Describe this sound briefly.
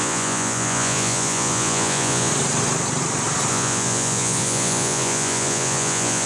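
Steady outdoor background noise: a low rumble like distant traffic under a constant high hiss, swelling only slightly in loudness.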